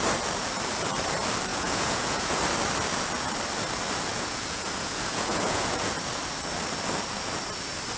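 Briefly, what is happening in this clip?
Radio-controlled model jet's engine running at power, heard on board the aircraft: a steady high-pitched whine over loud rushing air.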